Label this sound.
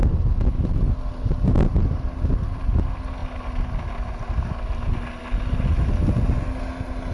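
jet ski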